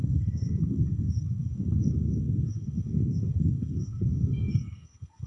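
A cricket chirping in a steady, even rhythm, a few chirps a second, over a louder low crackling rumble.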